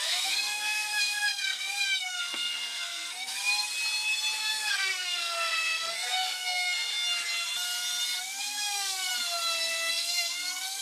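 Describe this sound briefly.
Electric hand planer running on a wooden beam.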